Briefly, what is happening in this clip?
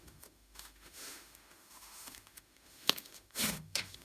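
A large foamy slime being squeezed and kneaded by hand, giving irregular sharp pops and sticky crackles as air pockets burst, with softer squishing in between.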